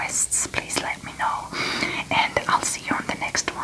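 A woman whispering, the words not clear.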